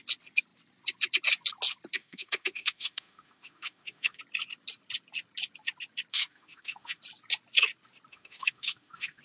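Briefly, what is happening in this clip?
Quick irregular clicks and short scrapes of hand work on a miniature construction model, coming in dense runs with short pauses, over a faint low hum.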